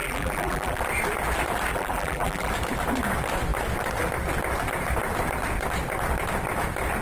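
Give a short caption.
Spectator crowd applauding steadily: many hands clapping at once, with voices mixed in.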